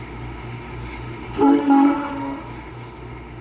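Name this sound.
diesel locomotive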